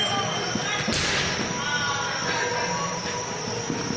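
A soccer ball struck hard in an indoor arena: one sharp bang about a second in, with a ringing echo in the hall, then a few lighter knocks near the end, amid players' voices.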